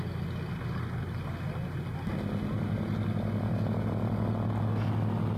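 Douglas C-47A's twin Pratt & Whitney R-1830 radial engines running with propellers turning as the plane rolls along the airstrip after touchdown: a loud, steady, low engine drone that changes abruptly about two seconds in.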